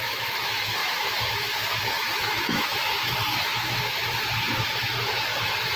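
Bangus (milkfish) steak simmering in its sauce in a pan: a steady hiss of bubbling and sizzling as the sauce reduces near the end of cooking. There is one brief knock about two and a half seconds in.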